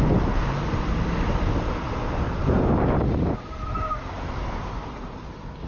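Road traffic noise heard from a bicycle on a wet road: car engines and tyre noise with a low rumble. It drops about three and a half seconds in and fades out near the end.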